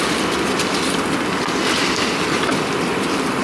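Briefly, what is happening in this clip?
Steady outdoor background hiss with a few light clicks and scrapes.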